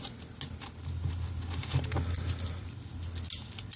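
Light metallic clicks and ticks, irregular and scattered, as the coiled flat spring of a snowmobile chain-case auto tensioner is worked by hand into its metal housing; a faint low hum runs underneath.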